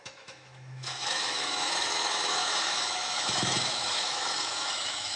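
Wood-turning tool cutting a spinning wood blank on a lathe: a steady hissing cut starts about a second in and stops abruptly at the end. It is a light truing cut, taking off a flat spot that made the tool bounce.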